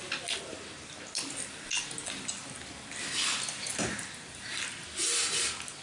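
Close-miked mouth sounds of eating curry and rice by hand: wet chewing and smacking, with scattered small clicks and a few short wet slurps.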